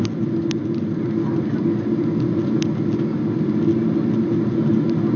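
Steady roar of an airliner's jet engines and rushing air, heard from inside the passenger cabin on the approach to landing, with a few faint clicks.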